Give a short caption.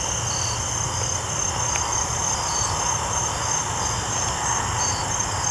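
Crickets chirping in a steady high trill.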